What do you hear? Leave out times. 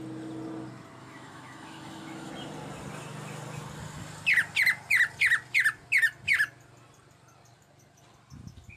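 Green leafbird (cucak ijo) calling.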